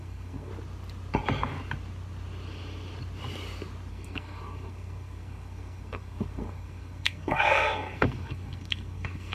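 A man sipping and swallowing beer from a pint glass, with two short breathy mouth sounds, one about one and a half seconds in and a louder one about seven and a half seconds in, and a few light clicks near the end. A steady low hum runs underneath.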